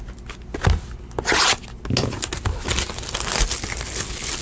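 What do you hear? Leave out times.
Foil trading-card packs and their wrapping crinkling, rustling and tearing as they are handled, taken out of a cardboard hobby box and stacked, with irregular clicks from the handling. The noise comes and goes.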